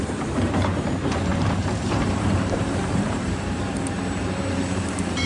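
Large Caterpillar tracked hydraulic excavator at work: a heavy diesel engine running with dense machinery noise. A brief high whine comes in near the end.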